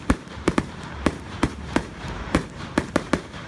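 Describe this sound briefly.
Professional display fireworks going off.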